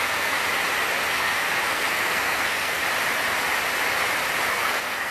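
Heavy rain falling on a sheet-metal roof, a loud steady hiss.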